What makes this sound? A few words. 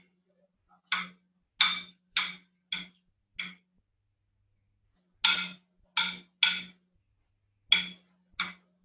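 plate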